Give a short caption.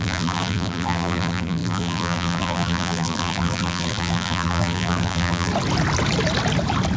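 Shallow sea water sloshing and splashing steadily as a person wades through it and a dog swims alongside.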